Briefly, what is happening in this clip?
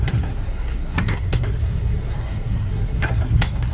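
Steady low hum of a fishing boat's engine, with irregular sharp knocks and taps scattered through it.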